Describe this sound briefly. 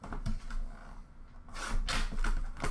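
Irregular clicks, taps and scrapes of hands handling and opening a small cardboard trading-card box and its packaging.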